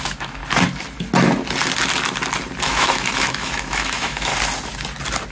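Plastic poly mailer being torn open, with two sharp rips about a second and a second in, then crinkling of the plastic and bubble wrap as the packet inside is pulled out, fading near the end.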